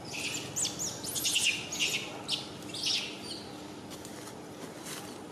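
Birds chirping: a quick flurry of short, high chirps and sweeping calls from about half a second in to about three seconds in, over a faint steady hum.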